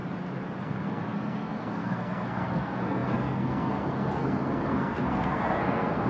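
Lowered Toyota Soarer coupe driving slowly at low revs: a steady engine and exhaust hum with tyre and road noise, growing a little louder over the last few seconds.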